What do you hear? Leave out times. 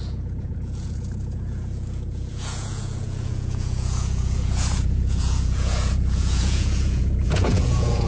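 Toyota 2C-T 2.0 L four-cylinder turbo-diesel idling steadily, heard inside the car's cabin.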